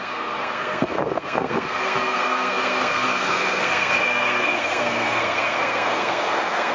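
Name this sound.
train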